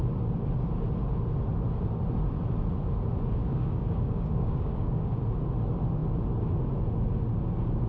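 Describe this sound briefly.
Steady road and engine noise inside the cabin of a 2022 Honda Accord Sport 1.5T cruising at highway speed: tyre and wind rumble with the turbocharged 1.5-litre four-cylinder humming underneath.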